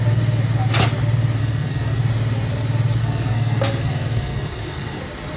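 A nearby engine idling, a steady low hum that fades about four seconds in, with two sharp clicks over it.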